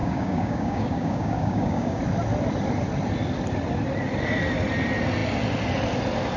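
Steady low rumble of outdoor background noise, with a brief low thump near the end.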